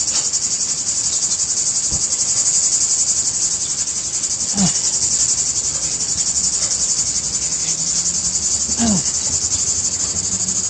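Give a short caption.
Steady high-pitched chirring of insects.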